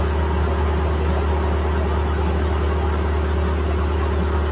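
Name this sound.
hum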